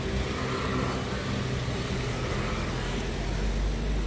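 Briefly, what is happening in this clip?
Street traffic at a city intersection: the engines of a truck, cars and motor scooters running, with a steady low rumble.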